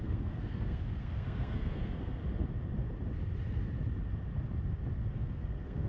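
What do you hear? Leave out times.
Wind buffeting the microphone of a moving vehicle, a steady low rumble, with engine and road noise underneath.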